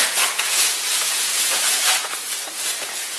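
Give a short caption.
Thin plastic packaging rustling and crinkling as hands pull it out of a cardboard box, with a few sharper crackles.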